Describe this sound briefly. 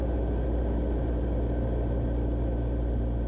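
Cessna 172 amphibian's piston engine and propeller running steadily, heard from inside the cabin.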